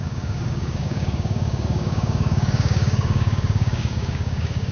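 Engine running with a low, even pulsing, growing louder to a peak about three seconds in and then easing off, like a vehicle passing by.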